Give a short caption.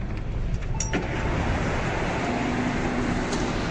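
MTR Kwun Tong Line C-train standing at a station platform, with a steady mechanical background.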